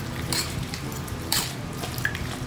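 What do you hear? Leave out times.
Thick chicken salad being stirred with a spatula in a plastic mixing bowl.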